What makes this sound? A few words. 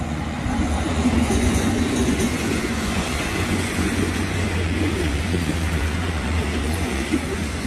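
train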